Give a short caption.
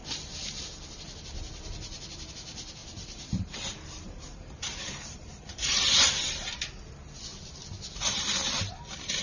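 Dry, dusty sand being crumbled and rubbed between hands, giving a hissing, scraping sound in repeated strokes.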